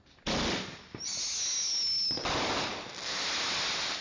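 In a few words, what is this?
firework cake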